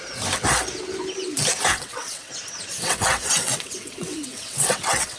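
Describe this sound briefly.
Pigeons cooing and birds chirping.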